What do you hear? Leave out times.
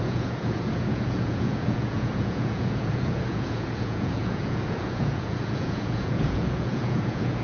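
Belt-driven corn mill running while it grinds corn: a steady, even mechanical rumble of the machinery.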